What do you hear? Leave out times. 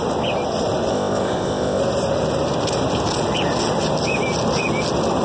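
Steady outdoor background hiss with a few faint, short high chirps scattered through it.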